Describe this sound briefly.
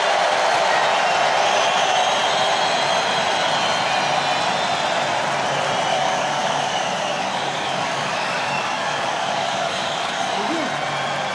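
Large arena crowd cheering and applauding, with whistles cutting through, slowly dying down.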